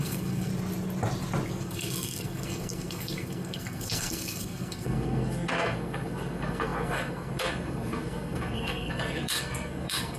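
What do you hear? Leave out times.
Tap water running into a steel sink while pieces of fish are rinsed by hand in a plastic tub, with scattered clinks and knocks of kitchen utensils.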